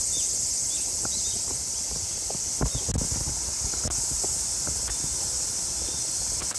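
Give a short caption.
Cicadas in full chorus, a steady high-pitched drone, with footsteps on a paved path and handling thumps underneath.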